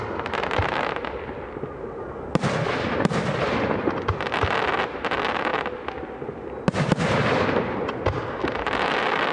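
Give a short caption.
Fireworks display: aerial shells bursting in a string of sharp bangs.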